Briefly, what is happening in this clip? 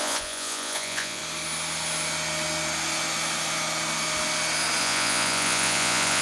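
Dyson DC24 upright vacuum cleaner running with its brush bar engaged for carpet: a steady motor whine.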